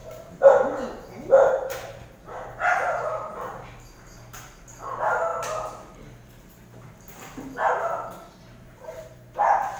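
Puppy barking in short bursts, about eight times at uneven gaps of one to two seconds, while play-fighting with another puppy.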